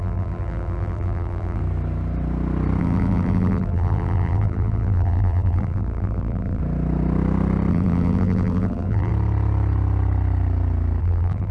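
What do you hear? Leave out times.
Honda Africa Twin CRF1100L's parallel-twin engine under a rider, its note climbing and dropping again and again as the throttle is opened and closed through a run of bends.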